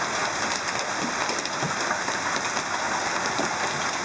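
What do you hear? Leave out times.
Heavy hailstorm: hailstones pelting down on the ground and the parked cars, a dense, unbroken clatter of countless small impacts.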